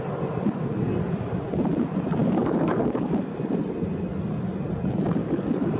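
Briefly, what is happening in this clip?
Wind buffeting the microphone over a low rumble from the CFM56 jet engines of a distant Airbus A321 rolling along the runway.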